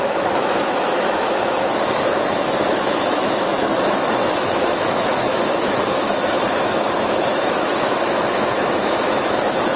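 Gas soldering torch flame burning with a steady rushing hiss as it melts metal in a crucible. It cuts off abruptly at the end.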